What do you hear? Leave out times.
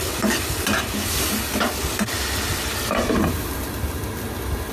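Spice paste and potato wedges sizzling in oil in a metal pan while a metal spatula stirs them, scraping and clinking against the pan.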